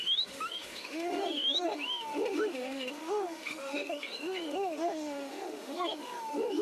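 A chorus of animal calls: many short, overlapping calls that rise and fall in pitch, with higher chirping calls, likely birds, above them.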